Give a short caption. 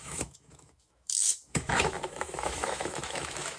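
Packing tape on a cardboard box slit with a box cutter and the flaps handled, with scattered rustles and clicks.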